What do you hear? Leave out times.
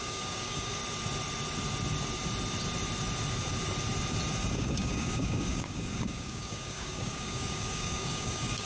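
Handheld gas torch flame burning steadily against a seized rusty suspension bolt, heating it to break it free, with a thin steady whistle.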